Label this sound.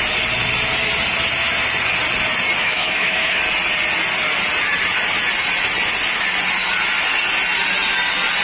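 angle grinder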